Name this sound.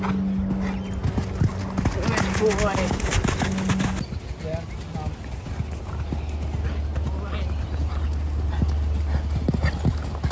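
horse hooves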